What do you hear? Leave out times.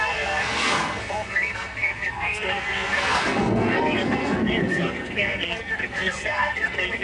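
Indistinct voices, with no clear words, run throughout, and low gusts of wind buffet the microphone several times.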